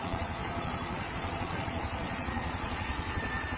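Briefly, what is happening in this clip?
Sawmill band saw running steadily, its blade cutting lengthwise through round logs fed along the table.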